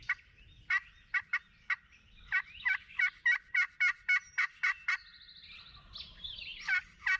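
Turkey calling: a long run of sharp yelping notes, a few scattered at first, then about four a second for several seconds, a short pause, and another fast run near the end.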